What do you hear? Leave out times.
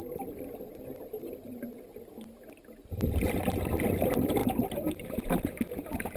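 Scuba diver's exhaled air bubbling out of the regulator, heard underwater through a GoPro dive housing.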